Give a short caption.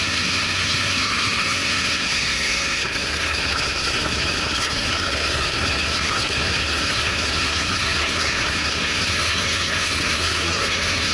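Yamaha XT1200Z Super Ténéré's parallel-twin engine running under way, with steady wind and road noise over the on-board microphone.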